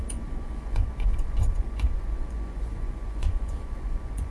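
Sparse computer keyboard and mouse clicks: a dozen or so single sharp taps at irregular intervals, over a faint steady tone.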